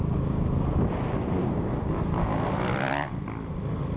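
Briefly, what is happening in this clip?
Dirt bike engine accelerating as it rides, its pitch climbing and dropping back at gear changes.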